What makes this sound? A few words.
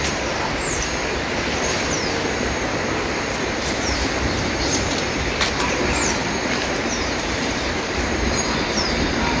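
bird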